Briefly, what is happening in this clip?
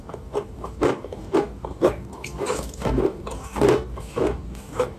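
Soft chalk soaked in water being bitten and chewed close to the microphone.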